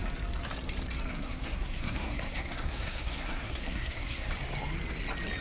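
A steady stream of urine trickling into a metal basin.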